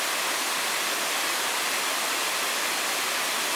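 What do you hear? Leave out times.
Steady rushing of a mountain stream, an even wash of water noise without a break.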